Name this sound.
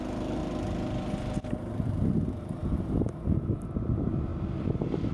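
boat engine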